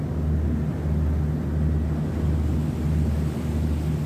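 A motorboat's engine running steadily underway: a low, even drone with a slight regular throb.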